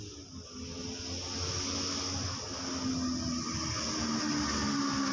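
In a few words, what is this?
engine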